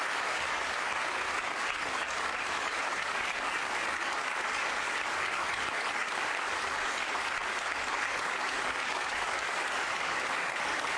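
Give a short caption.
Audience applauding: a steady, unbroken round of clapping.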